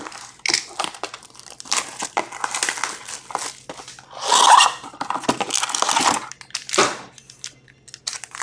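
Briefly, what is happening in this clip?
Cardboard hobby box of 2021-22 Upper Deck Allure hockey cards being opened.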